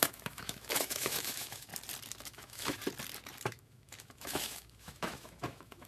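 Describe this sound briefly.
Foil wrappers on trading card packs crinkling and tearing in irregular bursts as they are handled and ripped open, with sharp snaps now and then.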